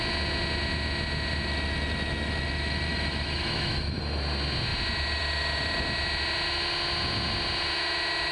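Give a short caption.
Radio-controlled helicopter's motor and rotor heard up close from a camera mounted on the helicopter: a steady whine of several pitches over a constant hiss, shifting slightly a couple of times as it manoeuvres.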